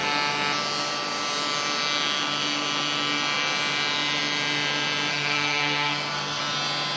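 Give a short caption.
Woodworking spindle moulder running steadily with its power feeder while a board is fed past the cutter: a steady machine hum with a high whine.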